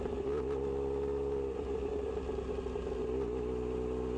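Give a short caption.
Kawasaki Z900RS inline-four running through a Misty Kintaro short-pipe exhaust with L silencer, heard from the rider's seat while riding. It cruises steadily.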